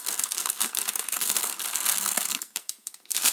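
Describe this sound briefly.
Clear plastic bags around model-kit runners crinkling as they are handled.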